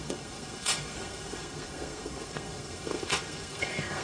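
Two sharp snaps about two and a half seconds apart, the first just under a second in, as hands handle and fasten a baby doll's clothing.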